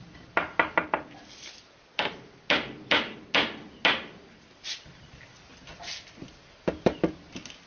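Hammer blows on wood, irregular: a quick run of four near the start, then single strikes about every half second, then sparser knocks with a pair near the end.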